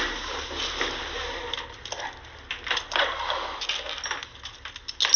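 Small handling noises: a string of light clicks, taps and rustles, sharpest at the start and just before the end.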